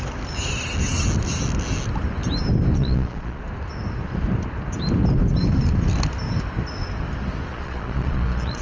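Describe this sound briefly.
Riverside outdoor ambience: a steady low rumble with small birds chirping in short repeated calls.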